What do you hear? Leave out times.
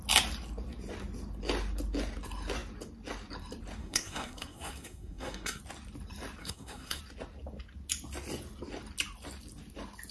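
Close-up eating sounds of a person eating rice and green chili by hand: chewing with crunchy bites and soft crackles.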